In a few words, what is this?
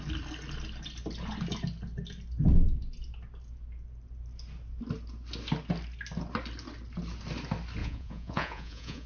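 developing tank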